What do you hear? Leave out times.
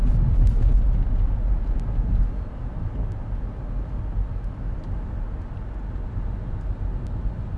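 A car driving, heard from inside the cabin: a steady low rumble of road and engine noise.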